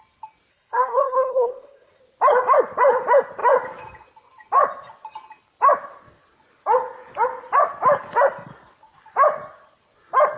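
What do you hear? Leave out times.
Hunting dog barking at bay in quick runs of three to five barks with brief pauses between them, the steady repeated barking of a dog holding a hog in the brush.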